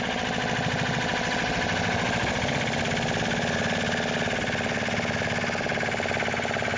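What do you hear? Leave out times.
Motor boat's engine running steadily while the boat is under way, its pitch bending briefly a couple of times.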